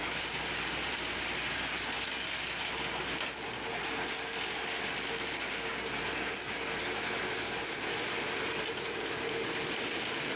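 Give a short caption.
ZSF30 concrete reclaimer running, with a steady, loud rushing and rattling as it washes waste concrete and separates it into sand and gravel.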